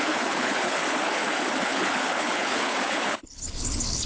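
A small stream running over rocks, a steady rush of water that cuts off abruptly about three seconds in. It gives way to open-air ambience: a low rumble and a few high chirps.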